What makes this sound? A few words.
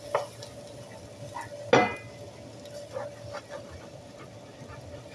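wooden spoon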